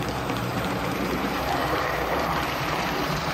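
Hornby OO-gauge model Bulleid Pacific locomotive running slowly along the track: a steady whirr from its small electric motor and wheels on the rails.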